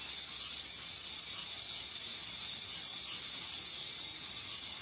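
Crickets chirping steadily in the night, a high, evenly pulsed trill that keeps up without a break, with fainter, higher insect tones running alongside.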